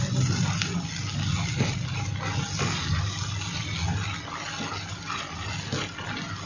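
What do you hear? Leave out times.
Brain (bheja) pieces sizzling in hot oil in a kadhai as a wooden spatula stirs them, with a few light scrapes of the spatula against the pan.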